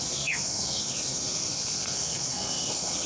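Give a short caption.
Birds calling in leafy countryside.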